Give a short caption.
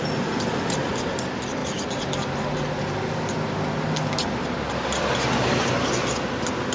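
Metal fork beating raw egg with sliced surf clam in a ceramic bowl: irregular sharp clicks of the tines against the bowl over a steady background hum.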